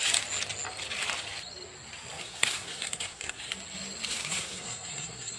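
Large leaves rustling and their stalks snapping as they are picked by hand, a string of short irregular crackles.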